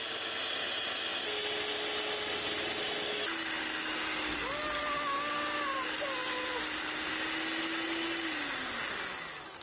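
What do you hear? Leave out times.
Electric hand mixer whipping heavy cream in a glass measuring cup to make butter.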